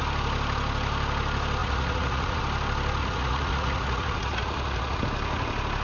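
Four-wheel-drive vehicle's engine running steadily, an even low drone with no revving.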